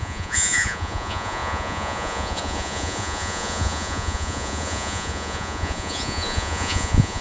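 Gulls calling: one loud, harsh squawk about half a second in, then shorter sliding calls near the end, over a steady low rumble.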